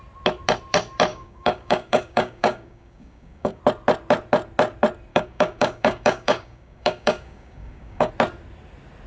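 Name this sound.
hammer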